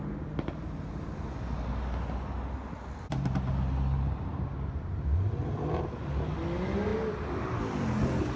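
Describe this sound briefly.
Sports cars driving past one after another, their engines revving up and falling back as each accelerates by, with a few sharp cracks among them.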